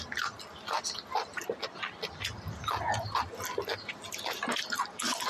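Chewing and mouth smacking while eating rice and greens: a stream of irregular short clicks and smacks.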